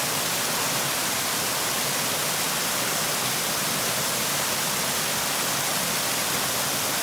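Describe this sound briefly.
Steady rushing hiss of a cascading waterfall, water pouring over rock ledges.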